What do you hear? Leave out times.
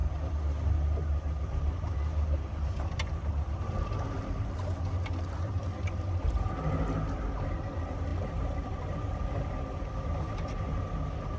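A 1977 motorboat's engine running steadily: a low rumble with a thin steady whine above it.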